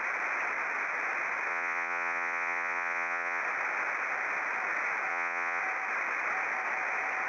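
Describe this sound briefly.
Hiss of a 2 m radio receiver in CW mode with the Morse tone of the SV3BSF/B beacon fading in and out of it, carried by aircraft scatter off a passing airliner.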